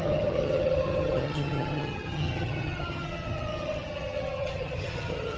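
Kintetsu 6407-series electric train's traction motors and inverter whining as the train slows, heard on board: a falling tone that steps back up about a second in and falls again, over a low rumble of the running gear.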